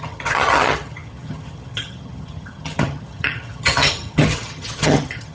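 Mukbang eating sounds at a table of oysters and snow crab legs: a string of short clatters, clicks and noisy bursts from shells and dishes being handled. The loudest comes about half a second in.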